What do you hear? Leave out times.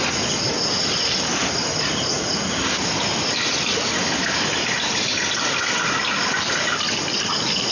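Liquid trickling and dripping.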